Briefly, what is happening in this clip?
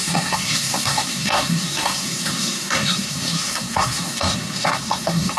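Diced chicken breast sizzling in a frying pan while a wooden spatula stirs it, with frequent clicks and scrapes of the spatula against the pan.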